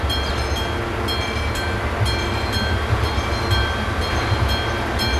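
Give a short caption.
Level-crossing warning bell.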